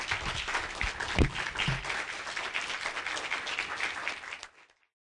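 Audience applauding, with a single sharp thump about one and a half seconds in; the applause cuts off abruptly near the end.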